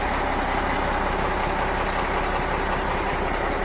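Heavy diesel truck engine idling steadily.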